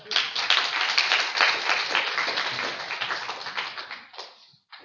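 Audience applauding, a dense patter of many hands that dies away about four seconds in.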